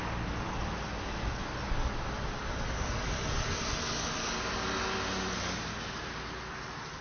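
A car driving past on the road, its sound building to a peak about two seconds in and then fading away.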